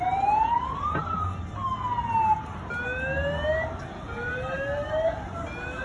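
Sirens wailing, more than one at once, their overlapping sweeps rising and falling in pitch.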